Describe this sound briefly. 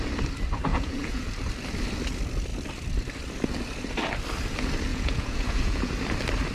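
Mountain bike riding fast down a rough downhill trail. The tyres roll over dirt and roots, and the bike rattles and knocks over the bumps, all under a heavy, steady rumble of wind on the microphone.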